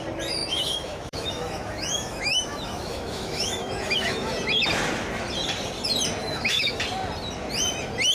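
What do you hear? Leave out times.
A flock of birds chirping and squawking, many short rising calls overlapping in quick succession.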